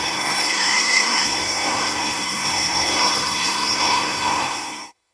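An electric power tool running at a steady speed, a motor hum with a dense hiss over it. It cuts off abruptly near the end.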